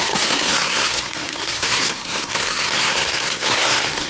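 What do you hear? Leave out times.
Thin clear plastic bag crinkling and rustling as a figure is unwrapped by hand, with irregular crackles.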